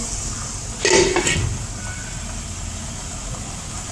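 A glass pot lid clatters once onto a karahi about a second in. After that, keema and kachnar buds sizzle steadily and softly under the lid.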